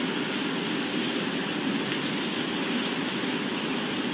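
Ambient nature soundscape: a steady, even rushing noise with a few faint, short bird chirps high above it.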